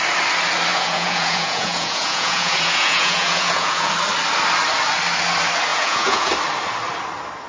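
Heljan Class 86 OO-gauge model electric locomotive running fast along the track: a steady rush of wheels on rail over a faint motor hum, fading away near the end.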